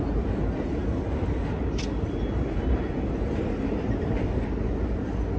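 Steady low rumble of city street traffic, with a short sharp click about two seconds in.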